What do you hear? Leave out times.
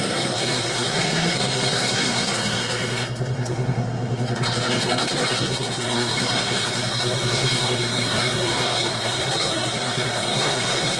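Wood lathe motor humming steadily as a mulberry bowl blank spins.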